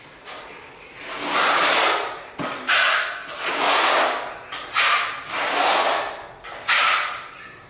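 A hand tool scraping across a bare concrete subfloor in about seven rasping strokes, roughly one a second, starting about a second in.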